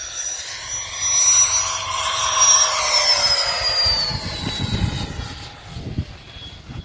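Freewing 90 mm electric ducted-fan F/A-18 model jet making a low fly-by. Its high fan whine swells to its loudest one and a half to two and a half seconds in, then drops in pitch and fades as it passes and goes away. There is low rumbling in the second half.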